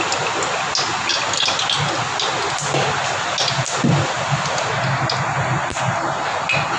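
Cooking oil poured into an aluminium kadai at the start, then a steady faint hiss with scattered small ticks and crackles as the oil heats in the pan.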